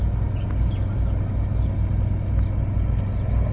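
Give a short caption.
Boat's engine running at a steady low drone, heard from on board while under way.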